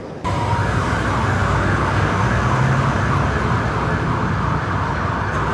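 Street traffic with vehicle engines running, a low uneven engine hum under a steady hiss, starting suddenly about half a second in.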